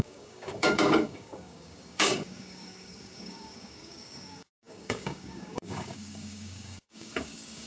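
Kitchen cookware and utensils knocking and clinking, a scattering of sharp knocks with a short burst of rattling about half a second in.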